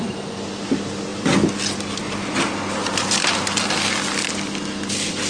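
Steady low electrical hum in a shop, with scattered light knocks and rustles as goods are picked up and handled.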